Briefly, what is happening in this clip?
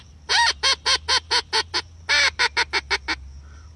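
Reyoka duck call blown to imitate a female common teal: several runs of quick, short quacks separated by brief pauses.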